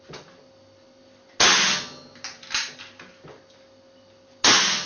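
Webley FX2000 .177 PCP air rifle firing two unsilenced shots about three seconds apart, each a sharp crack with a short fading tail. Lighter clicks come between the shots.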